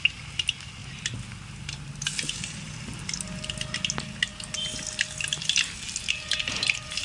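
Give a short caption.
Batter-coated mushroom chilli pieces deep-frying in hot oil: a steady, dense sizzle and crackle of popping bubbles.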